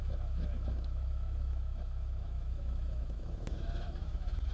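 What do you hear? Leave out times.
Off-road truck's engine running steadily at low revs as it crawls over a boulder.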